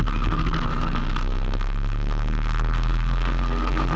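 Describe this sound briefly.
Motorcycle engine running steadily while riding at road speed, with road and wind noise. The engine note shifts slightly a few times.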